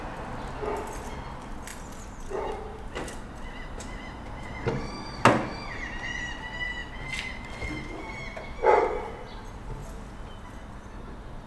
Soundscapes > Urban
AMBTown Traffic, seagulls, and street ambience heard from inside an open garage, Karlskrona, Sweden
Recorded 11:07 16/04/25 Inside a garage with its door open. The garage is in town and is facing a street. In the beginning a van drives away and later another van parks in the same spot. A few pedestrians and cars pass the street too. There’s also some noisy seagulls and a sparrows nearby. Zoom H5 recorder, track length cut otherwise unedited.